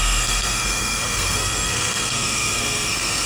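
DragonHawk Mast Archer wireless rotary tattoo machine (3.5 mm stroke) running steadily with a thin, high whine and an underlying hum, its speed being turned down to about 8.2 volts after it ran way too fast.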